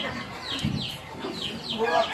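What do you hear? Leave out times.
Chickens calling nearby.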